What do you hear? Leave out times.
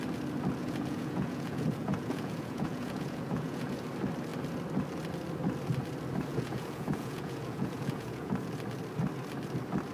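Rain on a car driving through a wet street, heard from inside the cabin.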